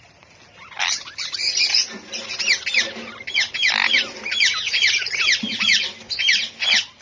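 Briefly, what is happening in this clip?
A mixed flock of small parrots, sun conures and lovebirds among them, squawking and chattering in rapid overlapping bursts of harsh, high calls.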